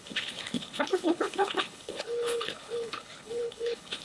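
Hens clucking: a quick jumble of clucks about a second in, then a string of short, low, steady notes. Scattered sharp taps from beaks pecking at pizza crust on the dirt.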